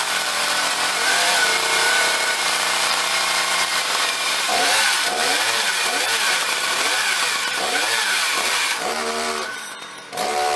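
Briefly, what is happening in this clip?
Two-stroke petrol chainsaw cutting through a log. Its pitch rises and falls continually as the chain bites.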